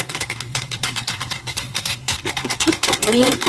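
A wire whisk rapidly clicking and scraping against the sides of a plastic measuring jug while it stirs red velvet rice-flour batter, in quick, even strokes.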